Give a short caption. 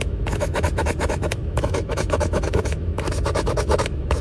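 A coin scratching the coating off a scratch-off lottery ticket in quick back-and-forth strokes, in five short runs with brief pauses between them.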